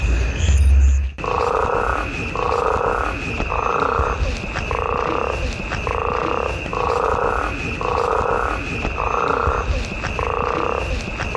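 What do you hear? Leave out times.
Frogs croaking at night.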